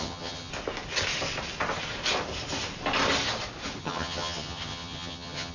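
Paper cards rustling and sliding against each other as a stack is handled and sorted, in several short swishes, the strongest about three seconds in.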